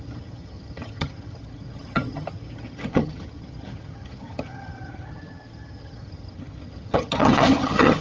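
A few scattered knocks, then a quick run of loud knocking and clattering, like objects being handled and set down, about three quarters of the way in. A faint drawn-out call sounds in the middle.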